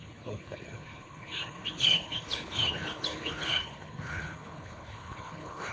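Birds chirping: a quick run of short, sharp chirps in the middle, then a few softer calls.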